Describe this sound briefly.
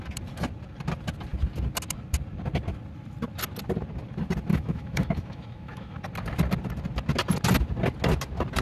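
Metal clinking, knocking and scraping from hand work on steel electrical panel boxes, as knockouts are opened and cable connectors and the service cable are fitted. Sharp clicks come at irregular intervals over a low handling rumble.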